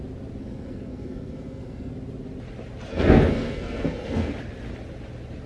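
A percale cotton duvet cover being lifted and shaken out, with one loud whoosh of fabric a little past halfway and a few softer rustles after it.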